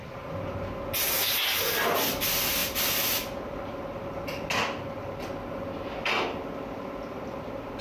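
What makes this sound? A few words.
air hose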